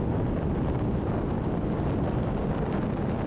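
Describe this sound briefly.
Hyundai i30 N driving at speed, heard from a camera mounted beside its front wheel: steady wind buffeting on the microphone mixed with tyre and road rumble.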